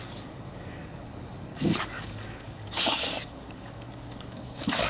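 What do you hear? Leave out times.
White boxer dog sniffing and blowing with its nose in the snow: several short breathy bursts at irregular intervals.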